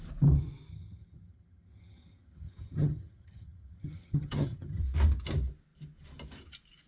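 Handling knocks on a wooden slatted shelf as a thermostat unit and hand tools are picked up and put down. There is a thump about half a second in, a single knock about three seconds in, then a run of rattling knocks and clatter between about four and six seconds.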